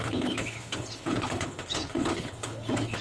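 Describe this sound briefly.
Birds calling: many short, low, repeated calls with a few higher chirps.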